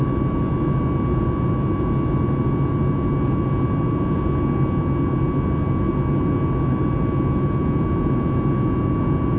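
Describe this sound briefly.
Cabin noise of a Boeing 737 MAX 8 in flight, heard from a window seat beside the wing: the CFM LEAP-1B turbofans and airflow make a steady roar with a deep rumble, and a constant high whine runs over it.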